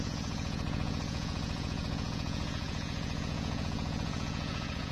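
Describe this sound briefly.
Homemade sawmill circular saw running with a steady hum while it rips a teak beam.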